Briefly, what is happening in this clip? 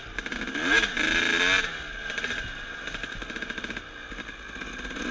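Dirt bike engine revving up and down as the throttle is opened and closed.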